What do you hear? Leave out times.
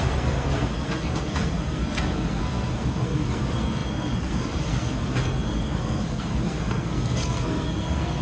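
Commercial kitchen ambience: a steady low rumble of kitchen equipment, with a few short clinks and knocks of metal pans and trays.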